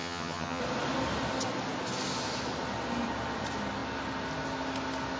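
Machinery running steadily, a constant mechanical drone with a faint steady hum, and a few light clicks about one and a half seconds in.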